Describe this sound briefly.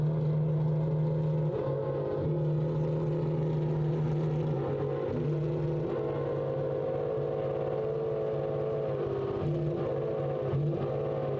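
Pagani Huayra R's naturally aspirated V12 idling steadily, with a few small, brief changes in pitch.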